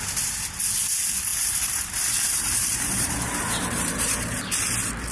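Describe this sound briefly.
Aluminium foil rustling and crinkling, torn from the roll and scrunched by hand around an apple, in irregular crackly spells.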